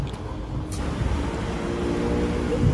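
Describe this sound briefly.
Motor vehicle engine rumble that grows louder.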